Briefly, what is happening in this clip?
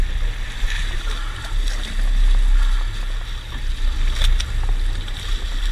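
Boat engine running with a steady low rumble, and water rushing and splashing along the hull, with a few light knocks.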